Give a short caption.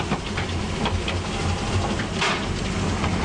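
Kc4 steam locomotive hauling a 750 mm narrow-gauge train, heard from on board while it runs: a steady low rumble and hiss.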